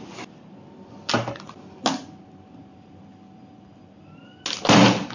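Plastic lid of a countertop vacuum sealer being pressed shut: two sharp clicks a little under a second apart around one and a half seconds in, then a loud clack about four and a half seconds in as the lid latches, followed by a few lighter clicks. The vacuum pump is not running.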